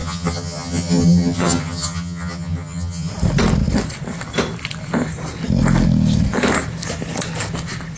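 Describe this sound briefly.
Nano exotic American bully puppies nursing from their mother: wet sucking and smacking clicks.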